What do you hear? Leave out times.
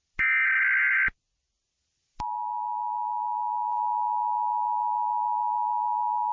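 Mock Emergency Alert System tones: three short bursts of warbling SAME header tones.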